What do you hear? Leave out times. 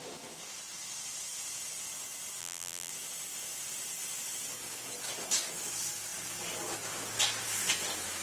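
Oxy-fuel torch flame hissing steadily as it heats a thick steel bar at its bend line. A few sharp metal knocks break in.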